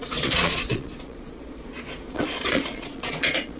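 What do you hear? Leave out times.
Rustling and light knocking from monkeys moving about on a bed among soft toys, in a few short bursts over a steady low background.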